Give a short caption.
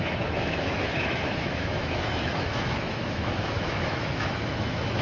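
KiwiRail diesel freight train passing.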